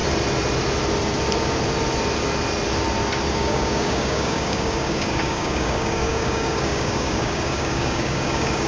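Steady city-square background noise: a low rumble with a faint steady hum and a few faint ticks.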